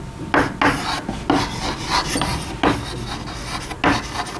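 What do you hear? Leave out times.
Chalk drawing and writing on a chalkboard: quiet scratching strokes and taps, irregularly spaced, as lines and letters are put on the board.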